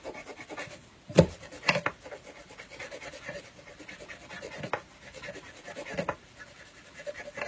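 Watercolour pencil scribbling on paper while colouring in, a faint steady scratching, with a few light knocks.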